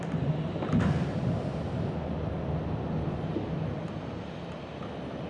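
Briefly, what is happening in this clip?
Diesel semi-truck running while creeping at low speed: a steady engine drone with road and chassis noise, broken by a few sharp clanks and rattles.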